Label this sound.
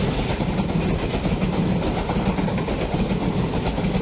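train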